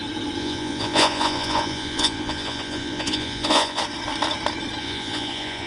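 Sharp metallic clinks and knocks, about half a dozen scattered through, over a steady mechanical hum with a few held tones, aboard a ride-on 7.25-inch gauge model steam locomotive.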